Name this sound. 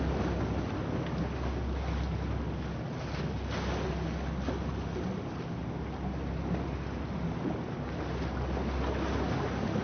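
wind and water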